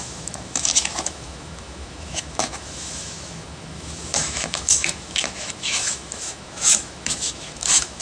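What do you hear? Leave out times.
Stiff cardboard pages and flaps of a board book being handled: irregular clicks, taps and short scrapes as pages turn and flaps are lifted and rubbed.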